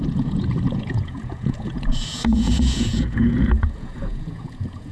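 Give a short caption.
Scuba diver breathing through a regulator underwater.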